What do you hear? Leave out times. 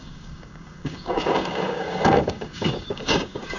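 Steel digging bar knocking and scraping against asphalt as a cut-out wedge of court surface is pried loose.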